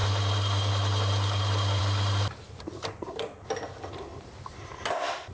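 Small metal-turning lathe running with a steady motor hum as it turns down a valve-guide drift, then switched off about two seconds in. After that come light clicks and knocks from handling the chuck and workpiece.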